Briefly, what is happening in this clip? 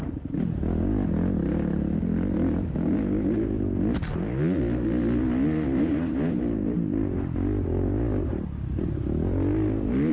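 KTM 350 XC-F's single-cylinder four-stroke engine revving up and down over and over as the dirt bike is raced hard along a rough trail, with a few sharp knocks and clatter from the bike over rocks and roots.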